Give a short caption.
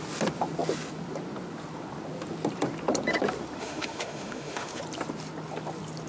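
Scattered knocks, clicks and small water sounds of gear being handled aboard a fishing kayak, at irregular intervals, with a few brief high chirps among them.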